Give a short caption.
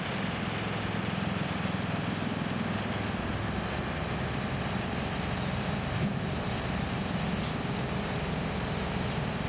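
GX2113 wood chipper with its large electric drive motor running steadily and loudly, mixed with the engine of an excavator working beside it.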